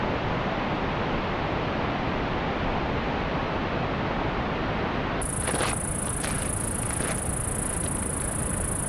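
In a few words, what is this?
rushing water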